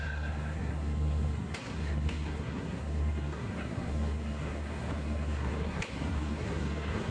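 Passenger train carriages rolling slowly past: a steady low rumble with sharp clacks of the wheels over rail joints every second or so.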